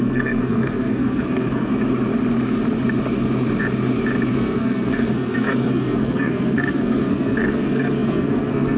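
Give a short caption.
Steady hum and rumble of a bicycle rolling along a paved path, picked up through a bike-mounted camera, with scattered light ticks and rattles.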